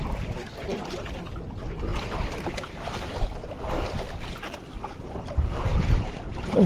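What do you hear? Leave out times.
Wind buffeting the microphone and sea water sloshing against a fishing boat's hull, with a steady low rumble and uneven knocks.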